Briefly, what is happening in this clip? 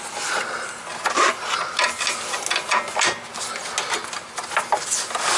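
Irregular small metallic clicks and taps with some rubbing as a bolt is fitted by hand into the VW Mk2 rear beam's mounting bracket, in an awkward, tight spot.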